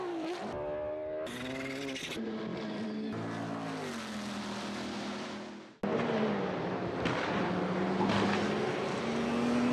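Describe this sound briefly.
BMW E87 140i GTR race car's S65 V8 engine at high revs on track, pitch climbing through the gears and dropping back at each shift, over several passes.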